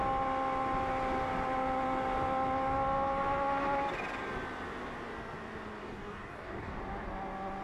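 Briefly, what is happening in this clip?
Kawasaki Ninja H2's supercharged inline-four under way.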